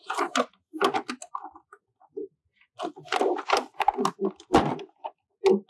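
Handling noise as hands pull and smooth the plastic DTF transfer film at the printer's pinch rollers: irregular rustles, crackles and knocks, busiest about a second in and again from about three to five seconds in.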